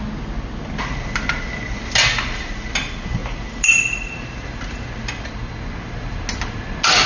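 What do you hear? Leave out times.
Sharp metal knocks and clatter from an espresso portafilter and tools being handled.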